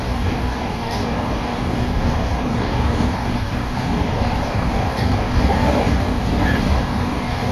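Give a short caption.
Electric train running at speed, heard from inside the passenger car: a steady low rumble of wheels on the track, with a few faint clicks.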